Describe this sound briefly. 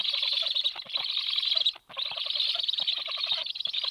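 Black stork nestlings giving begging calls.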